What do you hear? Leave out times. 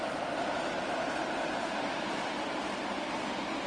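DB Class 112 electric locomotive pushing a regional express train out of the station.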